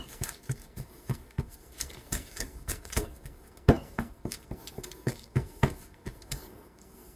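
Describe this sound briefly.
Hands pressing and patting pie-crust dough flat on parchment paper on a wooden counter.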